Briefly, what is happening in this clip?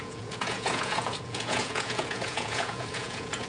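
Diced carrots, celery and onion sizzling in melted butter in a frying pan: a steady, dense crackle of small pops.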